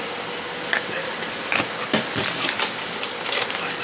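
Trading cards and clear plastic card holders being handled, with scattered light clicks and short rustles.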